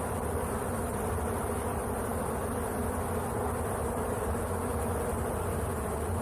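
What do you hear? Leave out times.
Honeybees buzzing in a steady hum around an opened hive as its frames are worked.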